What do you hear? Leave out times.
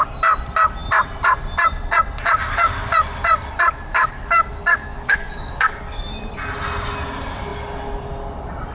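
Turkeys calling.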